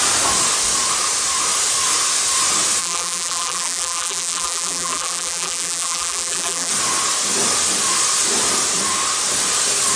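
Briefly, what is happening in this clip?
Paint spray gun hissing steadily as it sprays paint onto a wooden plank wall.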